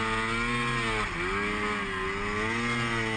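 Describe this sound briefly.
Snowmobile engine under throttle as the sled climbs a snowy slope.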